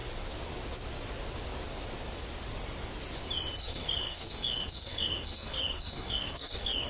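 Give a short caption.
A bird singing over steady low background rumble: one falling whistle.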